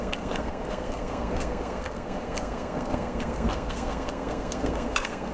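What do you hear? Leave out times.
Chewing, with scattered small clicks as chopsticks pick up slices of braised pork belly from a metal tray, over a steady low rumble of background noise.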